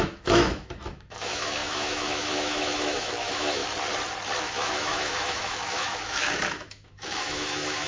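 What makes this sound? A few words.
electric ratchet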